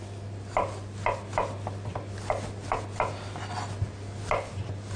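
Chef's knife slicing raw peeled potatoes, the blade striking the cutting board in about nine irregular strokes. A low steady hum runs underneath.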